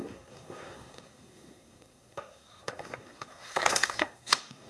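Metal clicks and clinks of a Browning Maxus 2 semi-automatic shotgun being reassembled, its barrel and forend being fitted back onto the action. A few light clicks come about halfway through, then a cluster of rattling clinks and a single sharp click near the end.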